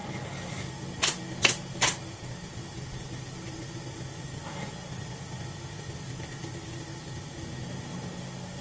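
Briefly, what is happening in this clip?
Steady low hum of a workshop air compressor running.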